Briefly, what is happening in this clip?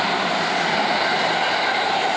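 Seibu Railway 9000-series electric commuter train passing through a station at speed without stopping.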